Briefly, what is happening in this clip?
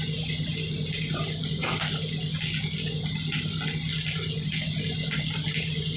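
Sliced onions frying in mustard oil in a pan, sizzling and crackling as they soften, over a steady low hum.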